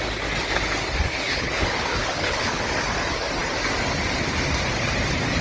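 Heavy rain pouring steadily, an even hiss of rainfall on the street and rooftops.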